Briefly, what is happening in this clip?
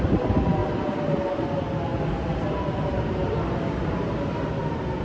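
Milan metro train pulling into the station and slowing to a stop: a loud, steady rumble of wheels on rail, with several whining tones that slowly fall in pitch as it decelerates.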